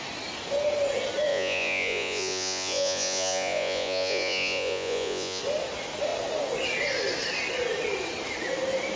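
Forest ambience of animal calls: a low call, each note bending up and down, repeats about twice a second from about half a second in, over higher bird chirps and a buzzy insect trill.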